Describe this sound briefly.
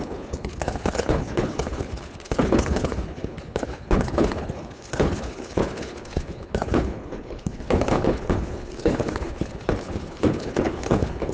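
Fireworks going off: many bangs and crackles in quick succession.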